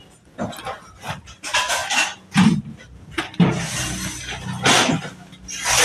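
Irregular rustling and clattering of junk as scrap and sacks are sorted by hand in a scrap pile.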